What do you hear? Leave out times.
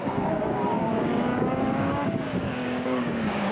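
Rally car engine revving hard on a gravel stage.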